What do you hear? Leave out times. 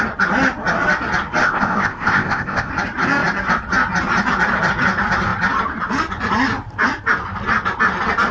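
Ducks quacking almost without pause, many calls overlapping.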